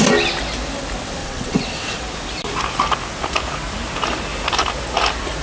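Hands pressing and smoothing soft, sticky wheat dough around a cooking pot's rim to seal the lid, making small scattered squelches and clicks. A crow caws loudly right at the start.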